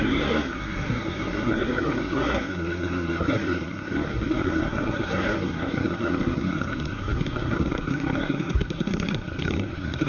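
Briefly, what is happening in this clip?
Kawasaki KX250 dirt bike engine pulling through mud, the revs rising and falling again and again, with some clattering from the bike.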